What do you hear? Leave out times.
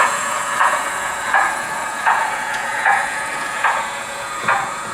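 Steam locomotive sound from the sound decoder and speaker of a Hornby OO gauge Merchant Navy class model, a steady hissing steam rush.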